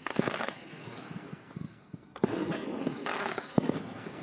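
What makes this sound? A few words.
fireworks cake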